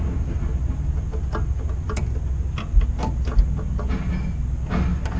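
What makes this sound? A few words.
bolt and spanner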